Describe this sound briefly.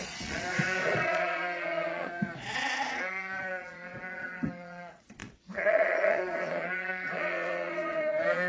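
Sheep bleating repeatedly, a run of long bleats one after another, over the steady hum of an electric sheep-shearing handpiece.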